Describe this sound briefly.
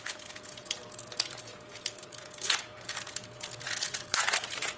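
A shiny foil hockey card pack being torn open by hand.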